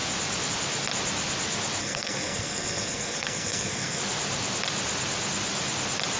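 Light, sharp clicks of beads knocking together as the thread is pulled tight through a beaded piece: about six scattered clicks, one doubled, over a faint steady hiss.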